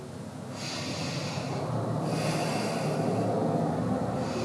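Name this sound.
breathing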